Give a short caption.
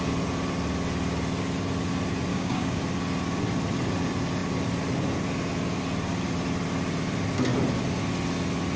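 An engine idling steadily with an even hum, and a few light knocks of empty plastic water jugs being handled.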